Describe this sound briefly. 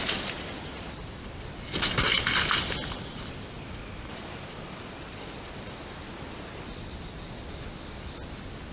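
A bear moving at a bait site.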